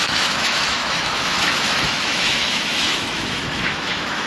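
Wind buffeting the microphone, a steady rushing noise.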